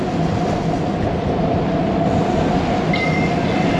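Steady rolling rumble and hiss of a bicycle ride on city streets, with a constant mid-pitched hum running through it and a short high tone about three seconds in.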